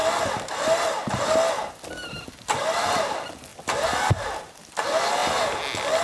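A truck's winch pulling a small wooden shed across the ground in short pulls. It runs steadily, stops briefly three times, and gives repeated short squeals that rise and fall.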